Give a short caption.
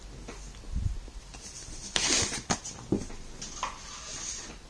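Hands moving paper cards, a booklet and cords around on a tabletop: quiet scattered taps, clicks and rustles.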